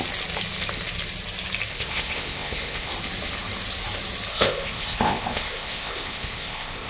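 Chopped capsicum, garlic, ginger and green chillies sizzling in hot oil in a kadai as they are stirred with a spoon: a steady frying hiss.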